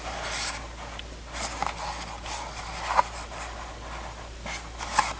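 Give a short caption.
Fingers handling and turning a small cardboard box: faint scratching and rubbing on the card, with a few light taps and clicks of fingertips and nails.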